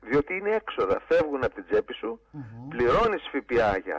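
Speech only: talk from a radio interview broadcast in Greek.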